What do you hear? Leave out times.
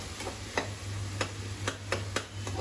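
Chopped tomatoes sizzling in hot ghee in a metal kadai as a metal spoon stirs them, clinking and scraping against the pan.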